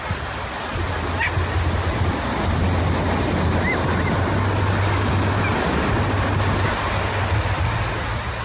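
Sea surf washing onto a sandy beach, the wash swelling about a second in and easing near the end, with wind rumbling on the microphone.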